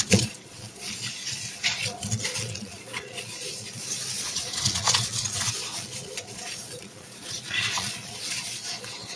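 A wet, soapy scrub sponge squeezed and wrung over and over in a rubber-gloved hand, squelching and crackling with suds and cleaning powder, in irregular bursts with a sharp click about half a second in.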